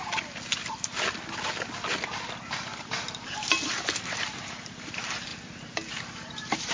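Chopped taro stems dropping from a bamboo basket into an aluminium karahi and being stirred with a wooden spatula: scattered knocks and clatters against the metal pan. A few short animal calls sound faintly in the background.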